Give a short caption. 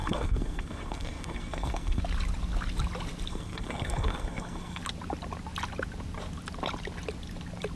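Low wind rumble on the microphone with scattered knocks and clicks from footsteps and handling on shoreline rocks, as a small flathead catfish is carried to the water's edge to be released.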